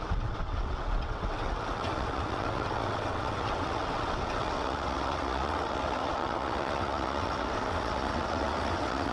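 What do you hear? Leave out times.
British Rail Class 03 diesel shunter's Gardner eight-cylinder engine working as it hauls a train of coaches, with a steady low engine note, growing gradually louder as it approaches.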